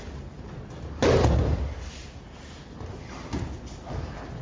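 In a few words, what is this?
body fall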